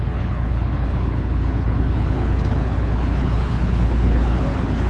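Steady low rumble and road noise of a moving vehicle that carries the microphone, a little louder in the second half.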